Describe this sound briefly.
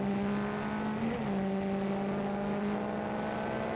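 Suzuki GSX-R750 inline-four engine accelerating hard from a stop.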